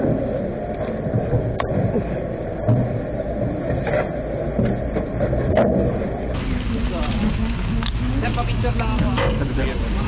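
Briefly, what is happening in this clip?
Engine and body of a KM450 military light truck running, heard from its open cargo bed: a steady low rumble with several sharp knocks and rattles.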